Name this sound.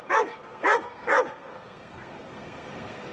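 dog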